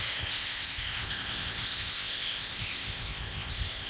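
A large flock of dark songbirds calling all at once, a steady, even chattering din of many voices blended together, with a low rumble underneath.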